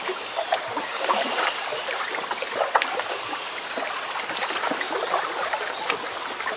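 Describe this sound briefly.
Lake water lapping at the shore in small, irregular splashes.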